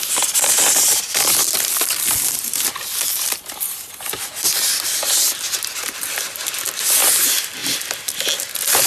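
Clear plastic protective film crinkling and rustling as it is peeled by hand off a tin of pastel pencils, with many small crackles and one sharper snap a little past halfway.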